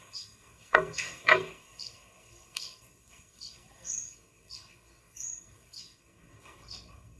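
A bird chirping over and over, short high chirps coming every half second to a second. Two louder, sharper sounds come about half a second in.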